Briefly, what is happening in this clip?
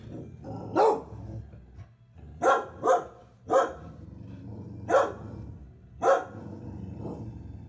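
Dogs barking repeatedly at the window, sharp single barks coming in irregular runs of two or three with short gaps between.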